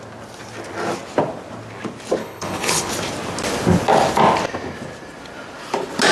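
Slip-joint pliers and rubber engine hoses being handled in a car's engine bay: scattered clicks and knocks, the loudest two sharp knocks about three and a half seconds in, then a longer scuff about five and a half seconds in.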